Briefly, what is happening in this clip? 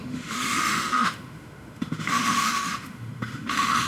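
Unfired clay spindle whorls pushed with a piece of wood across a rusty steel fire bowl, scraping in five short strokes.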